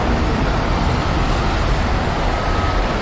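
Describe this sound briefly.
Road traffic on wet streets: cars and buses passing, a steady low rumble with tyre hiss that swells as each vehicle goes by.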